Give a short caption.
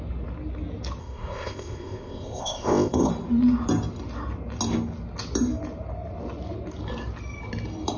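A fork tapping and scraping on a plate as spicy noodles are twirled up and eaten, with chewing.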